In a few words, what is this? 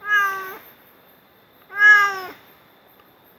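cat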